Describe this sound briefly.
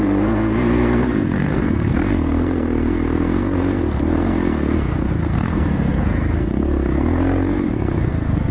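Dirt bike engine running loud, heard from on the bike, its pitch rising and falling again and again as the throttle opens and closes over a rough forest trail.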